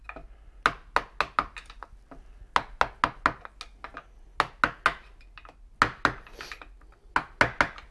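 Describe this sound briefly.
Hammer tapping a hand tool held against a transfer case housing.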